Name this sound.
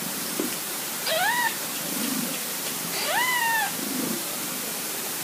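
kitten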